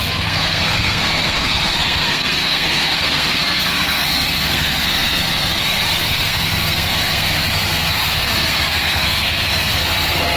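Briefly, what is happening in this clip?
Band sawmill running and cutting a mahogany log: a steady rushing of the blade through the wood over a low motor hum.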